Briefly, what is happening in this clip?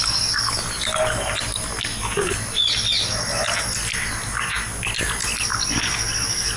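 People biting, chewing and sucking on frozen chocolate kulfi ice pops: scattered wet clicks and smacks.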